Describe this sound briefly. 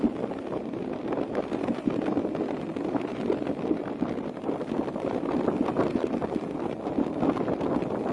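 Wind rushing and buffeting on the microphone of a camera carried by a moving rider, a loud, ragged rush that never settles.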